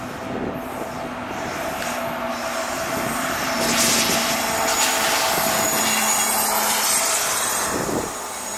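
Passenger coaches of the Seshadri Express rolling past, a steady rumble of wheels on rails that grows louder about four seconds in, with sharp clacks of wheels over rail joints near the end.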